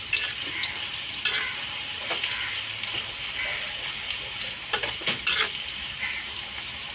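Sliced onions and green chillies sizzling in hot oil in an iron kadhai, stirred with a metal spatula that scrapes and clicks against the pan now and then, with one sharper clack near the end.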